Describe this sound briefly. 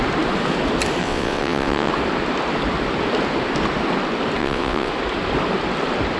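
Shallow river flowing fast over a stony bed: a steady rush of water.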